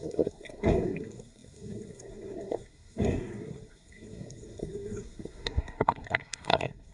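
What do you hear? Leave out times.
Water gurgling and sloshing around an underwater action camera during a spearfishing freedive.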